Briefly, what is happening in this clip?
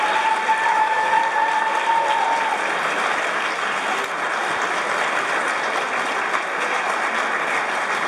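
Audience applause, steady and dense, in a large hall.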